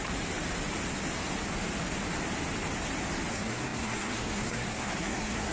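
Waterfall rushing steadily, an even wash of water noise that does not let up.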